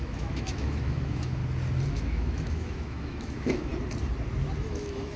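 Low, steady rumble of a car engine running.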